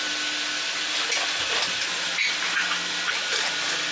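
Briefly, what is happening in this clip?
Light knocks and clicks of hand tools, a steel ruler and a wooden gauge block, being handled and set down on a wooden workbench.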